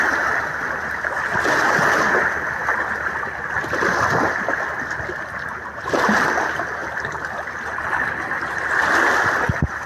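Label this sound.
waves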